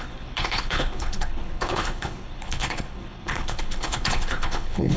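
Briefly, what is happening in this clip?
Typing on a computer keyboard: short runs of keystroke clicks with pauses between them.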